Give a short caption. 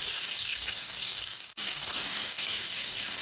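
A whole chicken sizzling steadily in hot oil in a metal wok as it browns.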